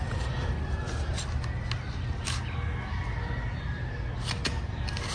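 A few faint, scattered clicks from a 1950s Sears and Roebuck gear-drive chainsaw's recoil starter as its rope is pulled out by hand, over a low steady hum.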